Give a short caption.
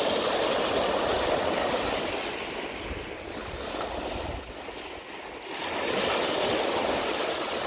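Ocean surf.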